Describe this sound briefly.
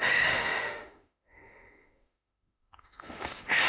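A man's heavy breathing close to the microphone.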